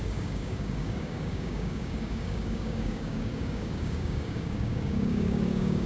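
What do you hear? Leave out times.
Motor vehicle engine running steadily.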